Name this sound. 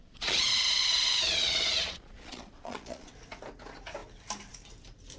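power drill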